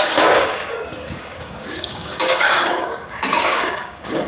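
A steel lid clanks as it is lifted off a stainless steel kadai about half a second in, then a metal spatula scrapes and stirs through the simmering greens and potatoes in the pan, twice.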